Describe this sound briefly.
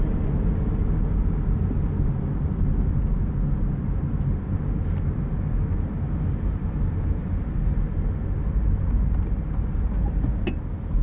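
Car driving through city traffic, heard from inside the cabin: a steady rumble of engine and road noise.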